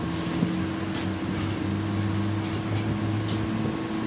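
Steady machine hum with a low vehicle-engine drone rising and falling, and a few light clicks as a motorcycle's spark plug cap is worked loose by hand.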